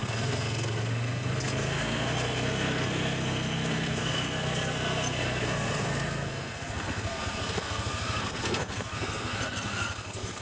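ATV engine running as the four-wheeler drives along a trail, with a steady engine note that drops to a lower, pulsing run about seven seconds in.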